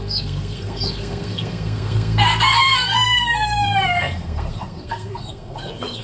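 Ornamental-breed rooster crowing once, a long call of about two seconds that starts about two and a half seconds in and falls slightly in pitch. Chicks peep with short high chirps before and after it, over a low steady rumble.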